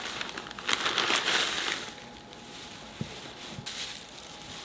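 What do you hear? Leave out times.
Plastic bag of shredded Easter grass crinkling as it is snipped open with scissors and handled, and the grass rustling as it is packed into a felt basket.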